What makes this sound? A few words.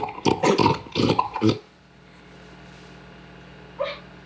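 dog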